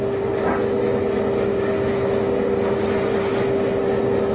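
A steady mechanical drone with a constant-pitched hum, unchanging throughout.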